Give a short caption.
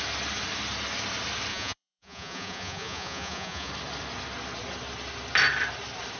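Ground onion, ginger and garlic paste sizzling steadily in hot oil in a kadhai, with a steel spatula now and then scraping and clicking against the pan.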